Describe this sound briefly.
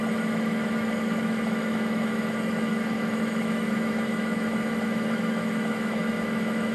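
IBM PC AT (5170) running: the steady whir and hum of its cooling fan and spinning Seagate ST-4038 MFM hard drive, with no change in pitch or level.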